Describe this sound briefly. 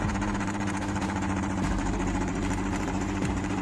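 Fiat Seicento rally car's engine running steadily at idle, recorded right at the exhaust tailpipe.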